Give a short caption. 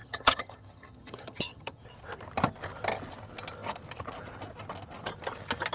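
Irregular clicks, knocks and rattles of plastic wiring connectors and a body control module's sheet-metal case being handled under a car's dashboard.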